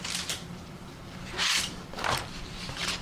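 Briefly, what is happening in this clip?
Packaging crinkling and rustling in irregular bursts as a new, unopened stencil sheet is handled and pulled from its paper sleeve.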